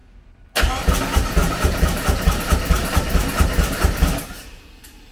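Harley-Davidson Road Glide ST's Milwaukee-Eight 117 V-twin cranking on the starter for about four seconds, an even chugging of about five pulses a second, turning over but not firing. After a Stage 2 cam install, the owner suspects the valves (pushrod adjustment) are not set right.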